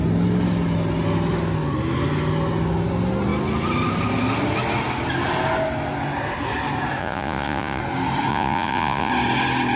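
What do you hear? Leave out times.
Pickup truck doing donuts: tyres screeching and skidding on the pavement while the engine revs up and down over and over.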